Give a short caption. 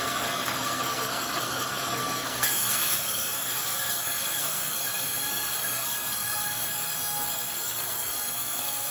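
Large sawmill band saw running steadily.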